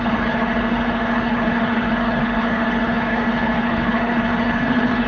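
Mori Seiki TL-40 CNC lathe running with a steady, even hum of several constant tones while its programmable steady rest moves its arms. There is a single short click just after the start.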